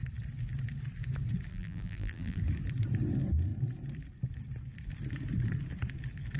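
Muffled underwater rumble picked up by a camera in a waterproof housing, with scattered small clicks and knocks. The sound swells and fades unevenly.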